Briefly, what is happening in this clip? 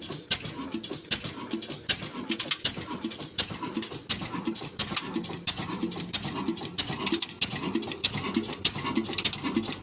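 22 hp single-cylinder diesel engine with a heavy flywheel starting and running on a flour mill: a fast rhythm of sharp clicks and knocks over a low, even chuffing beat.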